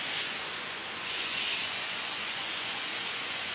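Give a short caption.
Heavy rain falling steadily: a dense, even hiss.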